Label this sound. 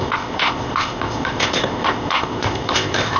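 dough shaping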